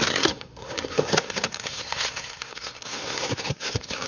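Packaging crinkling and rustling while parts are handled and unwrapped, with scattered irregular clicks and crackles.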